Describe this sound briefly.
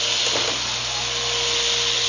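Bissell PowerForce Helix bagless upright vacuum cleaner running steadily as it is pushed back and forth over carpet: a constant motor whine under a hiss of rushing air.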